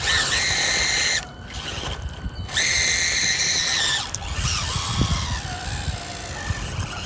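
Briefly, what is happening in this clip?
Electric motors and gear trains of 1/24-scale SCX24 rock crawlers whining as they climb a slippery dirt slope. The whine comes in spurts that rise and fall with the throttle, with a few loud steady stretches that cut off suddenly.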